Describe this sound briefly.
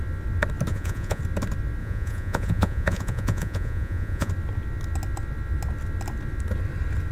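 Computer keyboard typing: scattered, irregular key clicks, faint, over a steady low hum.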